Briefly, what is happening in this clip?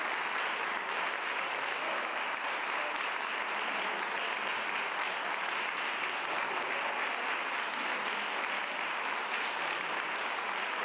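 Audience applauding: many hands clapping in a steady, unbroken wash.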